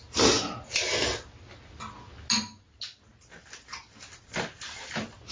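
Metal spoons and chopsticks clinking and scraping against bowls during a home meal, in several separate short strokes with quiet gaps between.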